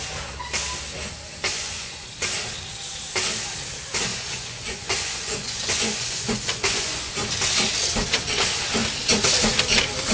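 Narrow-gauge steam locomotive starting away with its train: steam hissing from the open cylinder drain cocks over exhaust chuffs that come about once a second at first and quicken as it gathers speed.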